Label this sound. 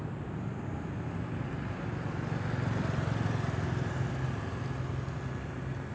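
vehicle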